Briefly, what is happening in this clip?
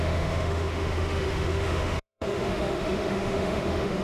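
Cabin noise inside a moving Marcopolo Paradiso 1800 DD G8 double-decker coach on a Volvo B450R chassis.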